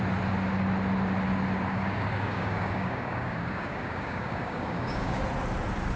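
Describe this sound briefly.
Steady outdoor ambience: an even rushing noise like distant road traffic.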